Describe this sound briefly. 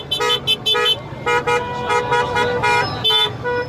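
Car horns honking in long runs of short, rapid beeps, several at once, over street traffic and voices.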